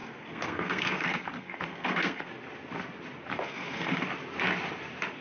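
Thin clear plastic bag crinkling and rustling in irregular bursts as it is handled.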